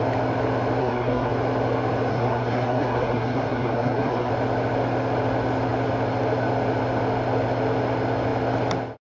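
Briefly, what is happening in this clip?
Fan-type white noise sound machine running: a steady rush of air over a low motor hum.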